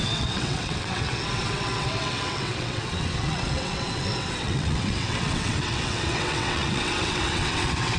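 Small electric propeller motors of a homemade quadcopter drone car running in flight, a high whine whose pitch wavers as the throttle changes, over a steady low rumble.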